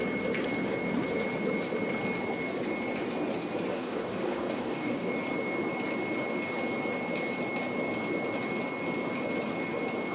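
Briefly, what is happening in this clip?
Steady rushing noise of a water pump and running water, with a thin steady high whine over it.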